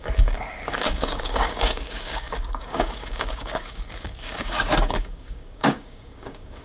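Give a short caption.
Trading-card pack wrapper being torn open and handled: irregular plastic tearing and crinkling.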